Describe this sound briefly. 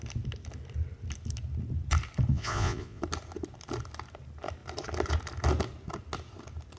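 A foil Topps baseball card pack wrapper being torn open and crinkled by hand.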